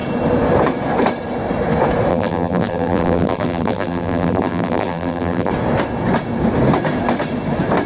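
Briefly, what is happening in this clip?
InterCity 225 train of Mark 4 coaches with a Driving Van Trailer at the rear, rolling past. There is a steady rumble of wheels on rail, broken by a continual stream of sharp clicks from the wheels running over rail joints and points.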